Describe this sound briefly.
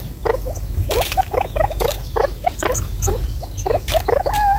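Natal spurfowls pecking at seed on a wooden stump and plastic bottle feeder.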